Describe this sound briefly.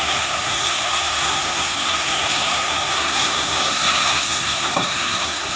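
A thick jet of water from a motor-pump hose splashing steadily onto a tractor and its rotavator, over an engine running steadily at idle.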